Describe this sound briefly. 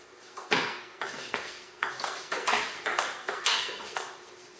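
Table tennis rally: a ping-pong ball clicking off the paddles and the table in quick alternation.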